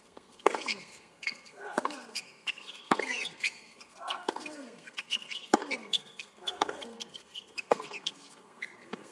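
Tennis rally on a hard court: sharp racket strikes on the ball about once a second, alternating between the two players, each followed by a short grunt that falls in pitch.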